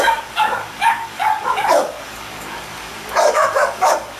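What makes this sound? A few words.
dog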